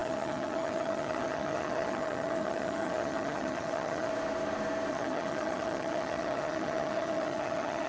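A machine running steadily: an even rushing drone with one constant whining tone that never changes.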